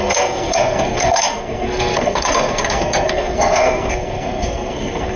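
Scattered metallic clicks and clinks of ropes-course safety gear as a climber moves along the course, over a steady low rumble of wind.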